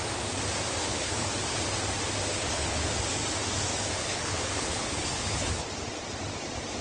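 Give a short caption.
Heavy rain pouring down: a steady, even hiss of falling water.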